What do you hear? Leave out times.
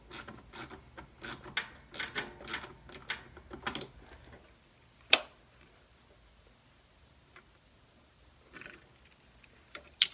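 Hand ratchet wrench clicking in quick runs as bolts are worked loose on a mini chopper's engine, in three spells with pauses between.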